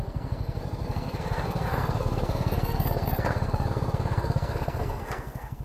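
Motorcycle engine running with an even, rapid pulsing beat. It grows louder through the middle and eases off near the end.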